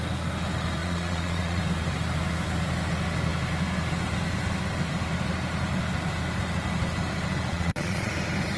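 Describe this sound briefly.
Tractor engine idling steadily.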